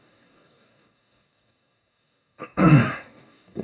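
A man clears his throat once, about three seconds in, after a stretch of near quiet.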